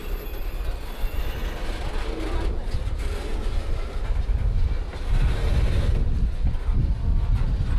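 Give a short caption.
Subway train running on the track: a heavy low rumble.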